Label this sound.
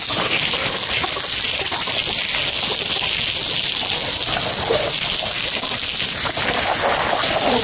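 hose spray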